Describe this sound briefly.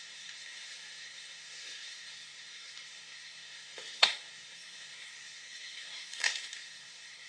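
Rabbit livers sizzling steadily in a frying pan as they are turned with a utensil.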